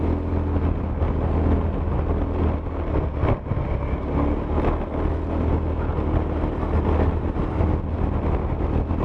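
Motorcycle engine running at a steady riding pace, with wind and road noise on a handlebar-mounted camera. A short click and a brief dip come about three and a half seconds in.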